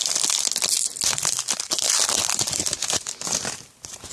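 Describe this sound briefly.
A foil trading-card pack of Panini Prestige football cards being torn open and crinkled by hand.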